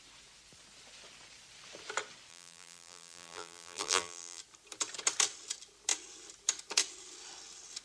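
A string of irregular sharp clicks and clacks, more than a dozen, sparse at first and coming thicker in the second half, like small mechanical strikes.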